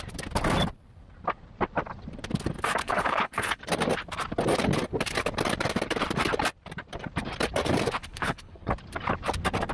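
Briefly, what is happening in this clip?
Metal clanks, clinks and scrapes of tools and parts as a manual transmission is worked loose and lowered out from under a car on a floor jack.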